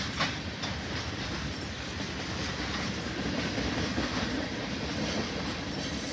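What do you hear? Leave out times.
Freight train cars rolling past: a steady rumble of steel wheels on rail, with scattered sharp clicks as wheels cross rail joints.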